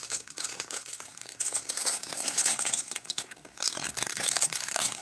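Small plastic Lego pieces tipped out and clattering onto a cardboard surface: many quick, light clicks and rattles.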